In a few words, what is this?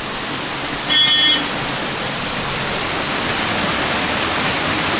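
waterfall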